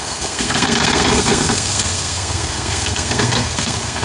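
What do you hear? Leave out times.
Hands patting and pressing a ball of rice-flour dough flat on a tawa, in separate bursts of soft slapping.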